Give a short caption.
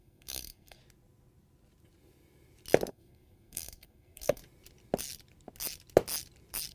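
A wrench turns a bolt into the unthreaded hole of a refrigerator roller assembly's metal bracket, cutting its own threads: a series of irregular metal clicks and scrapes.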